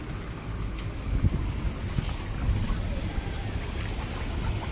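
Water churning and splashing in a plastic tub crowded with live carp.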